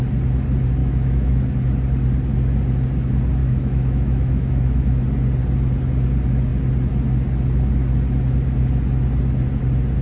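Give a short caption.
Solaris Urbino 18 III articulated bus's engine idling steadily at a standstill, a constant low hum.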